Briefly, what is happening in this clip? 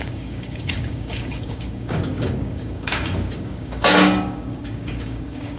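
Clunks and knocks of a Whirlpool Cabrio top-load washer being tipped on a hand truck and lifted onto a pickup's tailgate.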